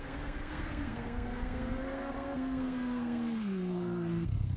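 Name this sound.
motorcycle exhaust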